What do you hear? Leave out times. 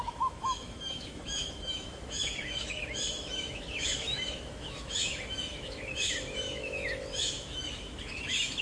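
Zebra dove cooing.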